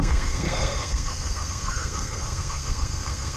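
A dog panting steadily in quick, even breaths, about three a second.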